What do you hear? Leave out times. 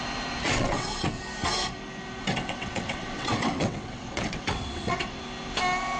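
SYP35100 rice cake machine running its press cycle as the hydraulic pressure builds.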